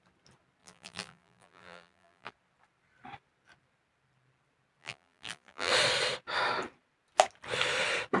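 A hand squeezing and mixing water-soaked rice (pakhala) in a steel bowl: faint scattered clicks and small wet sounds, then two louder wet, noisy rushes of about a second each in the second half.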